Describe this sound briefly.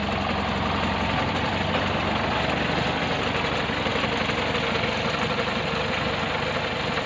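Log truck's engine running steadily while the truck is bogged in mud, its tyres wrapped in chains.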